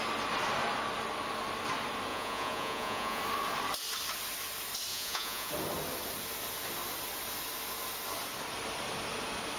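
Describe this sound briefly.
Stretch-wrapping machine running steadily as its arm wraps plastic film around a pallet of slit coils: an even mechanical hum and hiss.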